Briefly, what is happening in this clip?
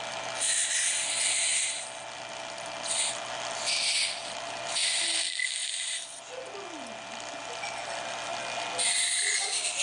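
Red-hot metal inside a block of ice in a Mazilli induction heater's copper coil, sizzling and hissing as the meltwater boils against it, over a steady whine.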